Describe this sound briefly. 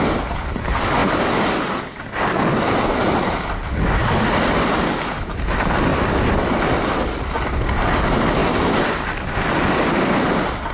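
Skis sliding and carving on groomed snow with wind rushing over the microphone.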